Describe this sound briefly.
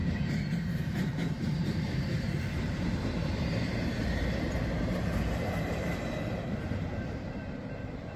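Empty intermodal well cars of a freight train rolling past, with a heavy rumble and clatter of wheels on the rails and a steady high-pitched wheel squeal.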